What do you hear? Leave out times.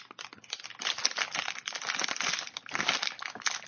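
A food wrapper crinkling as it is handled and rummaged through, a food item being got out of its packaging.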